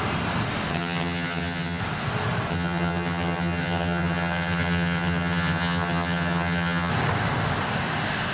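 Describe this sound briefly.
Boeing 737's twin CFM56 turbofan engines running loud on the runway and growing slowly louder.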